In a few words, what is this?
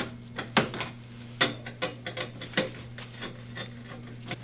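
screwdriver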